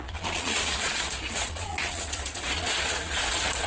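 Clear plastic packaging bags crinkling and rustling as they are handled, in irregular crackles with one sharp click about two seconds in. A steady low hum runs underneath.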